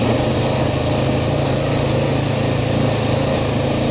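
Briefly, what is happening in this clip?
Honda Rancher 420 ATV's single-cylinder engine running steadily as it is ridden along a rough dirt trail, heard from the rider's seat.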